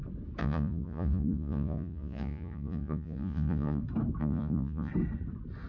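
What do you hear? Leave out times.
Irregular knocks, clatters and rustling from a landing net and its long pole being handled in a small boat, with a ray just netted.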